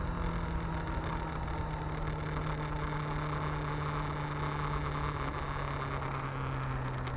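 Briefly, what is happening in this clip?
Honda CBR600 F4i's inline-four engine running steadily under way, with wind and road noise on the bike-mounted microphone. The engine note sinks slowly.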